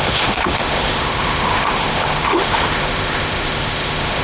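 A few faint clicks and taps from a landing net and keepnet being handled as a caught carp is tipped in and the net lifted away, most of them in the first second, with a few softer ones about two seconds in.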